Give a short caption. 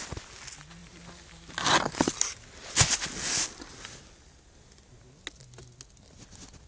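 Hands scraping through snow and rustling a plastic bag while pulling a geocache container out from under a snow-covered rock.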